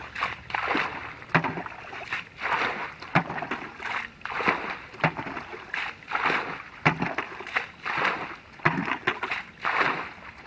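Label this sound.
water splashing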